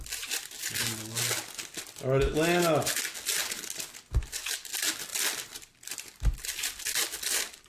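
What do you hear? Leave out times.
Foil trading-card packs crinkling and being torn open by hand, a busy run of sharp crackles and rips.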